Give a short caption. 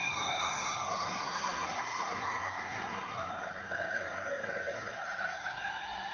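Several emergency-vehicle sirens wailing at once, their pitches rising and falling slowly and overlapping, over a low vehicle rumble.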